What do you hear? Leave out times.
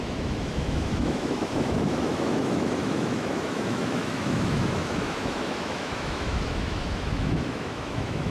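Ocean surf washing on the shore.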